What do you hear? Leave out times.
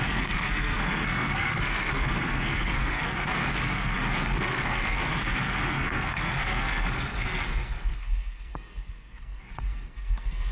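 Skis sliding and scraping over snow on a steep, bumpy slope, with wind buffeting the skier's own camera microphone as a low rumble and scattered sharp knocks.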